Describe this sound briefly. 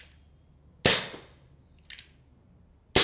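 Crosman Sheridan Cowboy single-action CO2 revolver firing .177 pellets.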